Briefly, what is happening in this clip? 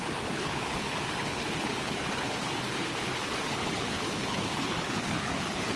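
Many jets of an ornamental fountain falling into its basin: a steady, unbroken rush and splash of water.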